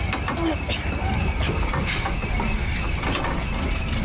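Fairground ride machinery running: a steady low engine rumble with scattered clicks and rattles and a thin, steady high whine.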